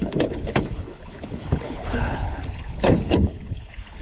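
Clunks and knocks of a bow-mounted electric trolling motor being lifted and stowed onto the aluminium bow deck of a small boat, over wind noise. There are several sharp knocks, the loudest pair about three seconds in.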